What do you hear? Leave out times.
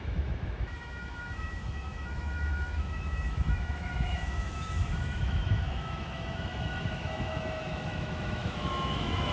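Bombardier Talent 2 (class 442) electric multiple unit running into a station platform. Its traction equipment gives a cluster of whining tones that sink slightly in pitch as it slows.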